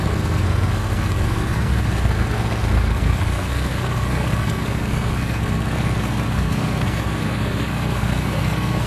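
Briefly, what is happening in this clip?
Walk-behind snowblower's small engine running steadily.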